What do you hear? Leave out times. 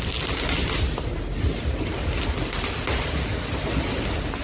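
Neighbourhood fireworks going off: scattered sharp pops and cracks at irregular intervals.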